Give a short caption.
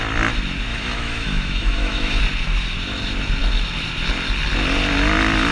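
Kawasaki KX250F four-stroke single-cylinder dirt bike engine, heard onboard, revving up and dropping off again and again as it is ridden through the course.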